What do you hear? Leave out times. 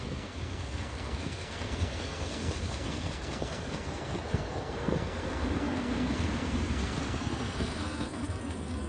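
Freight train tank cars rolling past, their wheels rumbling steadily on the rails.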